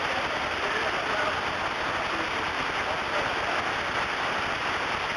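Canyon stream water rushing and splashing down between boulders: a steady, even rush of white water.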